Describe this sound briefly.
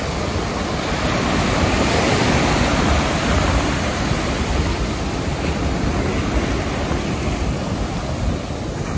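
Small ocean waves breaking and washing up a sandy beach in a steady wash of surf.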